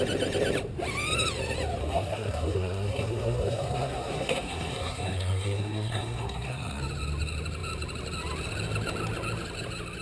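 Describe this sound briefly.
Electric motors and geared drivetrains of radio-controlled Axial rock crawlers (an AX-10 and a Wraith) whining as they climb, the pitch rising and falling with the throttle, over a steady low rumble.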